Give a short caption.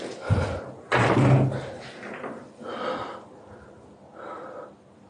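A light thump.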